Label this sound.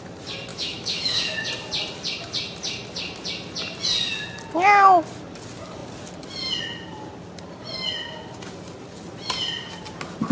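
animal call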